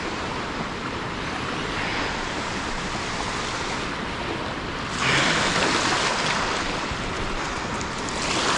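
Shallow seawater sloshing and lapping around a wading person right at the microphone, with wind buffeting it. The water swells louder about halfway through and again near the end.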